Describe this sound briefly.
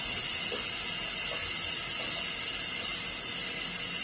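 Steady hissing of pressure escaping through a homemade waste-oil burner's steam pipe and valve fitting during a leak check.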